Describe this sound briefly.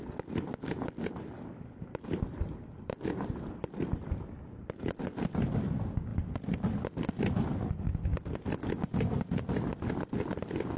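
Fireworks display.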